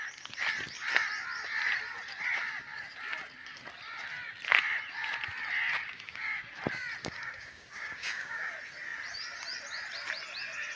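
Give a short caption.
Birds calling in a faint, steady chorus of short chirps and caws.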